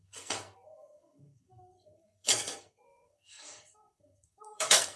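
Paper rustling in four short crinkles about a second apart, as cooked parathas are handled on a sheet of paper.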